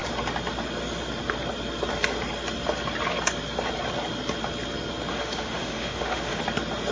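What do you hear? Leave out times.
Thick tomato sauce simmering in a metal wok while a wooden spatula stirs it: a steady hiss with scattered light scrapes and clicks.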